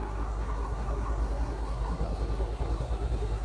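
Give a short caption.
Passenger coaches of a train rolling past: a steady heavy rumble of wheels on rails.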